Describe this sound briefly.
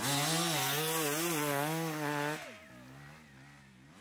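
Enduro dirt bike engine revving hard under load on a steep climb, its pitch wavering up and down with the throttle.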